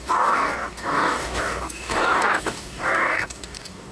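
Coyote pups growling as they play-fight: five short, rough growls about two a second, stopping about three and a half seconds in.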